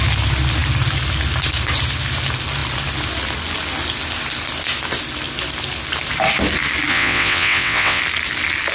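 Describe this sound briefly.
Bacon-cut pork belly slices sizzling and crackling steadily in hot rendered fat in a nonstick frying pan.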